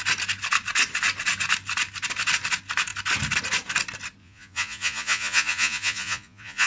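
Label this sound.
grater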